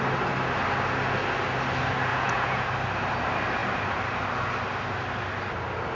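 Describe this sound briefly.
Outdoor ambience: a steady rushing background noise with a low rumble and a few faint bird chirps.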